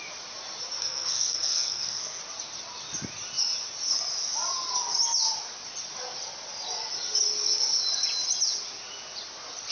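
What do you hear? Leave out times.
Several birds chirping and calling faintly, mostly short high notes that come and go.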